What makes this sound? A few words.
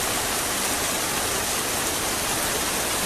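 hiss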